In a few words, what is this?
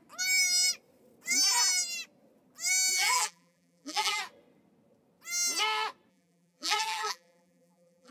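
goat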